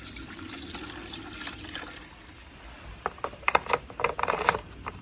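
Fuel being poured from a plastic jug into a Stihl MS390 chainsaw's fuel tank, a faint trickle for the first couple of seconds. Then comes a run of sharp clicks and knocks as the fuel cap is handled and put back on.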